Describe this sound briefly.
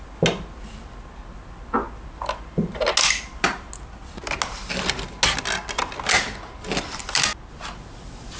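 Scattered taps, clicks and rustles of someone working at a laptop on a table, touching its keys and the papers beside it.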